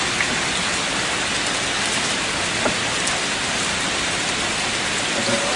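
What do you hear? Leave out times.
Pot of basmati rice sizzling and steaming as the last of its cooking water cooks off: a steady hiss.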